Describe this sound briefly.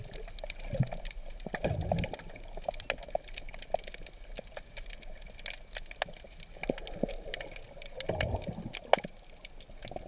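Underwater sound recorded with the camera submerged among shallow rocks: a steady muffled wash of moving water, scattered with sharp clicks and crackles, and several louder low surges of water.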